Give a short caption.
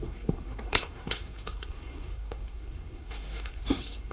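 Close-miked biting and chewing of toasted marshmallows from a skewer: irregular small crackles and crunches.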